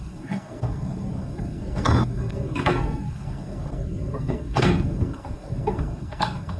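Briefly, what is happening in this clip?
Hand work with screwdrivers and small parts on a metal amplifier chassis and its circuit boards.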